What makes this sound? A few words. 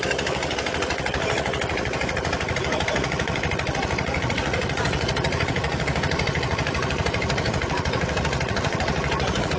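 boat engine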